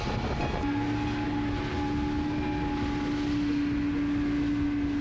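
Outboard motor running with the boat under way, over a steady rush of wind and water; a steady hum sits over it from about half a second in until shortly before the end, where there is a brief loud burst.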